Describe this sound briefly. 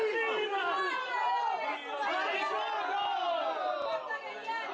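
Several voices shouting and chattering on and around a football pitch: players and spectators calling out over one another.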